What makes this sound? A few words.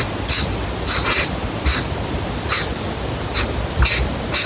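marker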